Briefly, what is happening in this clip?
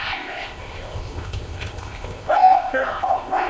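Shouts and calls during a ranch-sorting run.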